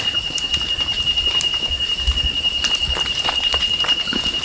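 A steady high-pitched insect trill runs on. Over it come soft, scattered clicks and patter as biryani rice is spooned onto a plate.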